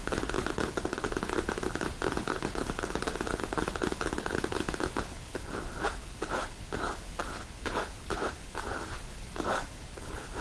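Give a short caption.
Long polished fingernails scratching over a padded black leather hand-rest cushion: a dense, continuous scratching.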